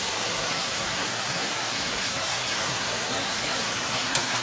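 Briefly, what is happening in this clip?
Steady rushing of a waterfall and its stream: an even, unbroken water noise.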